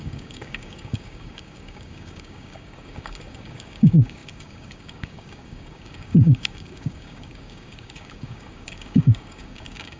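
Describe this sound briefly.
Underwater ambience picked up by a camera on a speargun: a low hiss with scattered faint crackling clicks.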